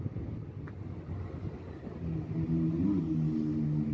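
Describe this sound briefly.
Road and engine noise of a vehicle driving, a continuous low rumble with some wind on the microphone.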